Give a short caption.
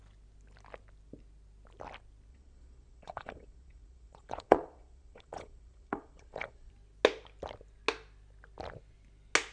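A man drinking water from a plastic bottle held upside-up to his mouth.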